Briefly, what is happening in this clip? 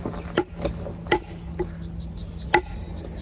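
Extrema Ratio Tuscan's Böhler N690 steel blade chopping into a seasoned log.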